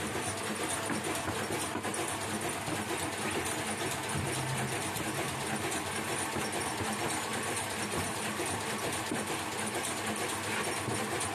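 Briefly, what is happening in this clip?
Small sheet-fed offset printing press running: a steady mechanical clatter with frequent short clicks.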